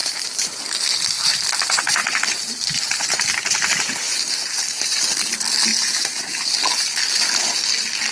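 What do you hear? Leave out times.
Water spraying from a garden hose, a steady crackling hiss as the stream breaks up and spatters.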